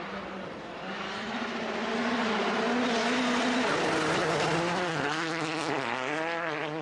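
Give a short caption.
Two rally cars at full throttle on a gravel stage, one after the other. Each engine note rises and falls as it revs through the gears, loudest as the car passes close.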